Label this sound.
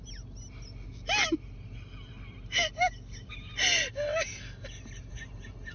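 puppy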